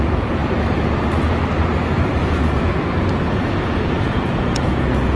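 Steady low rumble of urban background noise, with a faint hum running through it and a faint tick about four and a half seconds in.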